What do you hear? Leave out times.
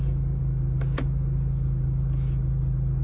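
Maserati MC20's 3.0-litre twin-turbo V6 idling steadily, heard from inside the cabin.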